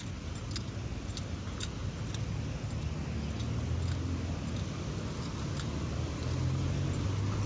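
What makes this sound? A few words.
stream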